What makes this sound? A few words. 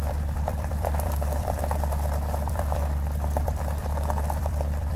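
vehicle engine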